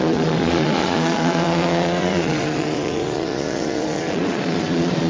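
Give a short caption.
Small 150 cc racing kart engines running hard as karts lap the track. Their pitch rises and falls repeatedly as they accelerate out of corners, back off and pass by.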